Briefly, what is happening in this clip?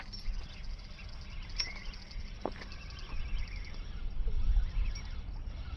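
Wind gusting on the microphone with small birds chirping.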